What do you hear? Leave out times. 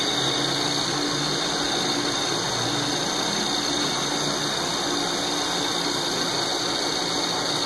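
Bridgeport slotting attachment running, its ram driving a square tool up and down as it cuts the radiused inside corner of an aluminum plate's pocket square.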